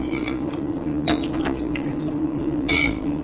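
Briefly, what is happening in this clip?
A metal spoon and fork clinking and scraping against a plate in scattered, irregular clicks, over a steady low hum.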